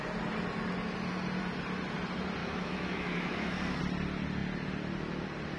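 Street traffic: motorcycles and cars running past on the road, over a steady low hum, with one vehicle passing close about four seconds in.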